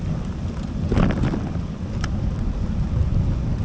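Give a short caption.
Wind on the microphone and a steady low rumble of a ride along an asphalt street. Scattered sharp clicks and knocks sound throughout.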